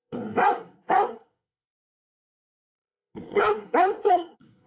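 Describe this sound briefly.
A dog barking in quick bursts of two to five barks, with short silent pauses between the bursts.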